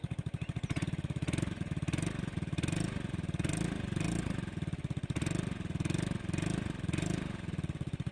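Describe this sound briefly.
1986 Honda Helix 250 scooter's single-cylinder four-stroke engine idling steadily through an EMPI stainless steel Supertrapp-style disc muffler fitted with 6 of its 12 discs.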